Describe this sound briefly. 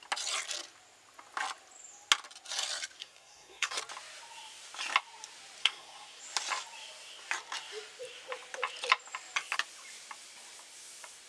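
Metal spoon clinking and scraping against an earthenware bowl while stirring chicken in its marinade: an irregular run of sharp clicks and short scrapes.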